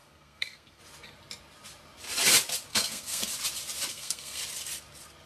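A wire whisk in a bowl of chocolate cake batter: a few faint clicks, then a louder stretch of dense clicking and scraping starting about two seconds in and lasting about three seconds.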